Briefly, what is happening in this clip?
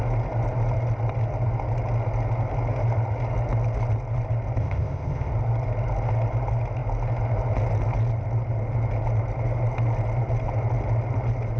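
Steady, loud rumble of a bicycle rolling along a paved path, tyre and road vibration and wind picked up through a handlebar-mounted GoPro Hero 4 in its housing.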